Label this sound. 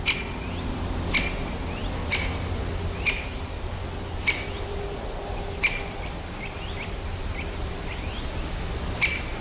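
woodpecker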